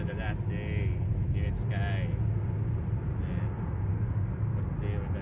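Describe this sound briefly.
Inside a moving car's cabin: steady low rumble of engine and road noise while driving along at a constant speed.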